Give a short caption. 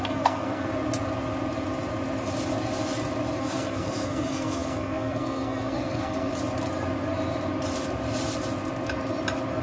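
Ginger pieces sizzling and crackling in hot oil in a wok, over the steady hum of an induction cooker.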